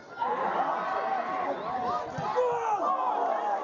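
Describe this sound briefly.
Players and spectators at a football match shouting over one another, with no words standing out.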